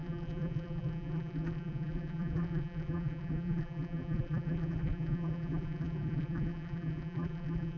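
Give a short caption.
Boeing 737 MAX 9's CFM LEAP-1B turbofan engines heard from inside the cabin over the wing, running steadily at takeoff climb power as the airliner climbs away. A loud, steady, deep rumble with faint steady tones above it.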